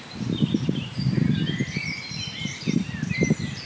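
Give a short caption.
Several birds chirping and singing in quick, short notes.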